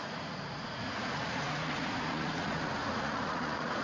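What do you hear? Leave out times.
Crickets chirping steadily.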